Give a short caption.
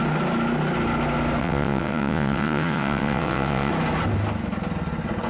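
Race motorcycle engine running, heard close up on the bike.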